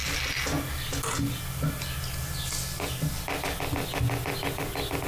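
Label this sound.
door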